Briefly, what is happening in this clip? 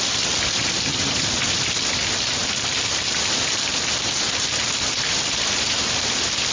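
Heavy rain falling steadily, a dense even hiss that holds at the same level throughout.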